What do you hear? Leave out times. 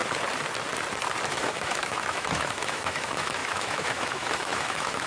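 Steady rain pattering on an umbrella canopy: a dense, even stream of fine drop ticks with no let-up.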